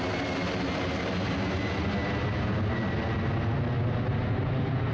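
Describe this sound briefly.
Boeing 767-300ER twin-engine jet airliner climbing out low overhead just after takeoff.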